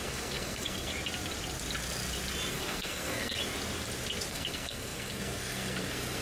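Oyster fritters deep-frying in a wok of hot oil: a steady bubbling sizzle with scattered crackles, and a few sharper clicks near the middle.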